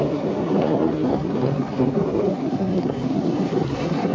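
Squirrel helicopter flying low overhead: steady rotor and engine noise with a fast, even rotor beat and a faint high whine.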